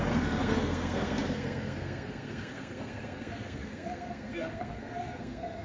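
A low rumble that dies away over the first two seconds, then faint voices talking briefly.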